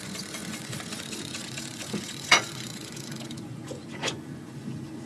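Yamaha 250 outboard motor idling steadily. A few sharp knocks sound over it, the loudest about two and a half seconds in.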